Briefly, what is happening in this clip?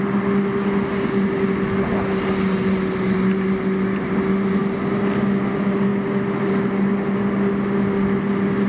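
Forage harvester chopping maize while a tractor keeps pace alongside, both running steadily: a constant machine drone with a strong, even hum.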